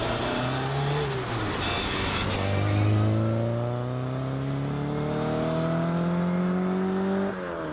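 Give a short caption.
Classic Mini Cooper S rally car's A-series four-cylinder engine accelerating.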